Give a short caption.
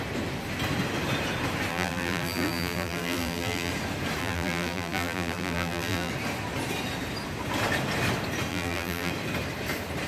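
Freight train cars rolling past with a steady rumble and wheel clatter.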